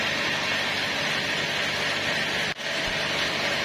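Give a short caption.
Vertical band sawmill running steadily while sawing a teak log lengthwise into slabs.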